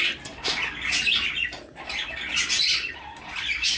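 Small parakeets chirping: a run of short, high chirps every half second or so, with a few gaps.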